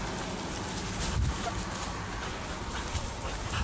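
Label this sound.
dog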